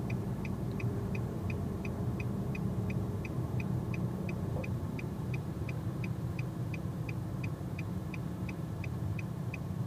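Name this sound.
car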